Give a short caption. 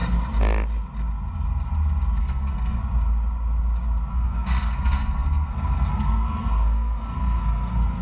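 Koehring 440 dragline's engine running steadily under load, heard from inside the operator's cab as the drag and hoist are worked.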